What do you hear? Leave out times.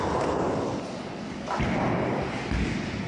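Bowling alley noise.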